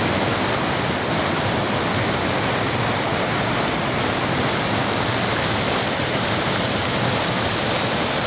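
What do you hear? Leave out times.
The flooded Thoré river rushing loudly and steadily, floodwater churning white as it pours down a channel and spills over the road.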